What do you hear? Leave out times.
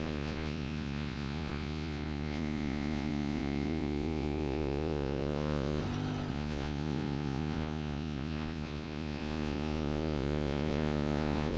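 Motorcycle engine pulling hard on a winding road.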